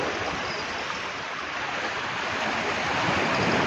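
Sea surf washing, a steady hiss that swells slightly toward the end.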